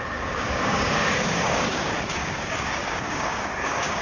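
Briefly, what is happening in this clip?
Passenger train passing at speed: a thin high whine as it approaches.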